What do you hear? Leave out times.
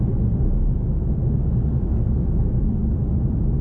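Steady in-cabin drone of the Kia XCeed's 1.6 CRDi four-cylinder diesel and road noise while driving at an even pace.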